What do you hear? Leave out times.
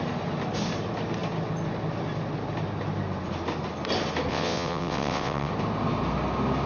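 Cummins ISC diesel engine of a 2002 Blue Bird CS transit bus running as the bus drives, heard from inside the cabin.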